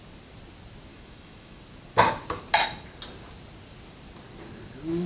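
Sharp metallic clicks and clinks from a torque wrench and socket on the engine's connecting-rod bolts as they are tightened: a cluster of clicks about two to three seconds in, and another near the end.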